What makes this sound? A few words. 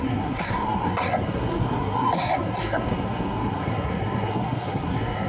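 crossing bell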